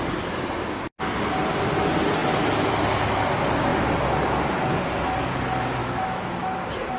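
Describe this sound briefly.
Railway level crossing warning bell ringing in a steady repeating pulse over road traffic noise. Before it.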